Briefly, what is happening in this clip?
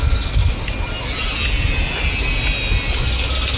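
Outdoor ambience.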